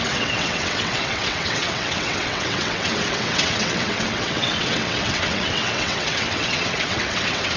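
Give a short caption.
Steady rain falling on leafy foliage.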